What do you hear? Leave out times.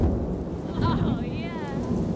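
Steady heavy rain from a tropical storm falling on a wooden deck.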